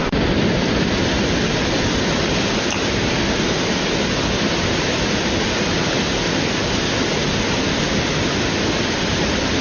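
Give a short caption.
Steady rush of a mountain stream's flowing water and riffles.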